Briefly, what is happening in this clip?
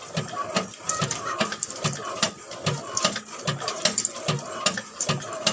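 Old Ruston Hornsby stationary diesel being cranked by hand to start.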